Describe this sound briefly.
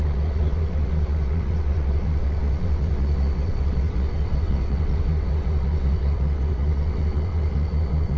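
Diesel-electric locomotives idling with a steady, deep engine drone and no change in pitch.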